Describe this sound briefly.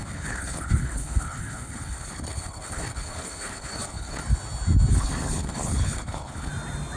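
Birds calling repeatedly in short falling calls, over a low outdoor rumble.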